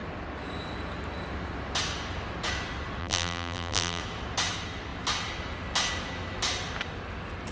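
New Holland CX combine harvester with an eight-row Geringhoff corn header running steadily while harvesting maize. Over it, from about two seconds in to near the end, comes a series of about eight sharp knocks, roughly one and a half a second.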